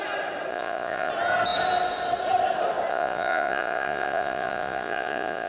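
Wrestling arena sound: coaches and spectators calling out over a busy hall, with one short shrill whistle blast a little under one and a half seconds in, marking the end of the period.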